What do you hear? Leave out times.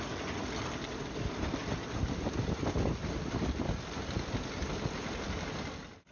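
Tractor-driven straw reaper with its loading conveyor running, giving a steady mechanical clatter.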